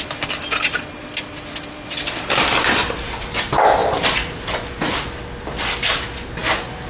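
Hand tools and small metal parts being handled: scattered light clicks, taps and knocks, sparse at first and busier from about two and a half seconds in.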